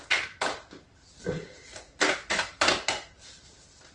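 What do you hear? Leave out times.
A deck of tarot cards being shuffled by hand.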